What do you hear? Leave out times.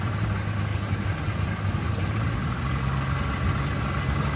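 A boat's motor running steadily as the boat travels.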